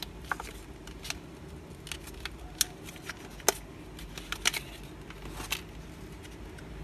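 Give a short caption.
Plastic blister pack of an ADATA DDR4 laptop RAM module being handled and opened.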